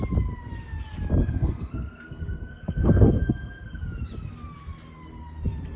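Emergency-vehicle siren on a slow wail, its pitch sliding down, sweeping back up about one and a half seconds in, then sliding down again. Loud, irregular low rumbles run underneath and are loudest about three seconds in.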